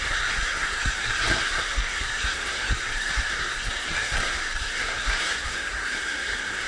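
Water rushing steadily out of a dam outflow, with wind buffeting the microphone in irregular low thumps.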